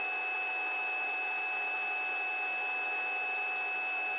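Helicopter in flight: a steady, even whirring with a constant high whine from the cabin.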